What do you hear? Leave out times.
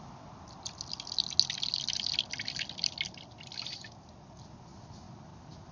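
Coconut milk squeezed by hand from grated coconut, dripping and trickling into a small earthen bowl of milk.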